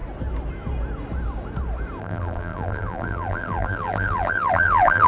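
Emergency vehicle siren on a fast yelp cycle, about two and a half rising-and-falling sweeps a second, growing steadily louder over the low hum of street traffic.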